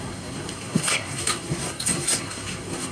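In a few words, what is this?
trampoline frame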